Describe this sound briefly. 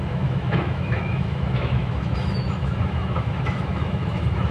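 Kobelco long-reach excavator's diesel engine running steadily as the machine travels on its crawler tracks, with scattered clanks and knocks over the low drone.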